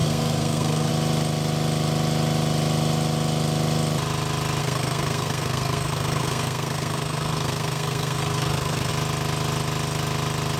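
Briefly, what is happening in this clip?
Small petrol engine of a portable water pump running steadily, with water gushing from its discharge hose as it pumps the pond out.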